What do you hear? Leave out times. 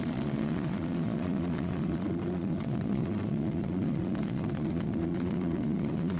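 Cabin noise of a Boeing 737-800 taking off, heard from a window seat over the wing.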